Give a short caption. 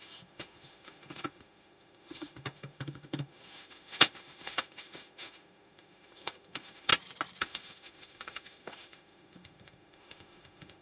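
Handling noises on a hard work board: scattered taps and clicks as sugarcraft tools and a small plastic rolling pin are picked up, knocked and set down.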